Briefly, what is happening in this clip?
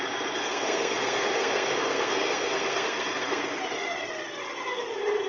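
Stationary combination belt and disc sander running loudly while a wooden board is held against its sanding belt.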